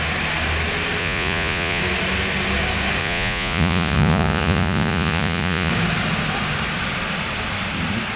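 Steady rain hissing over a city street during a thunderstorm, with a low rumble of thunder about four seconds in.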